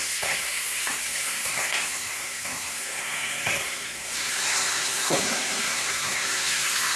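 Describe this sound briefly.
Water running steadily with a hissing rush, mixed with scattered light knocks and clatters.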